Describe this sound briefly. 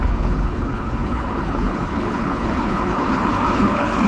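A city tram running along street rails: a steady rumble of motor and steel wheels with a high whine over it.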